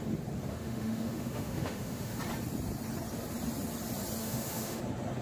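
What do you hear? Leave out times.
Deccan Queen Express passenger coach rolling over the rails, heard at its open door: steady running noise with irregular clicks as the wheels pass rail joints and points while the train pulls out.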